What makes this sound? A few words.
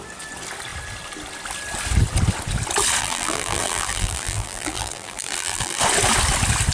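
water splashing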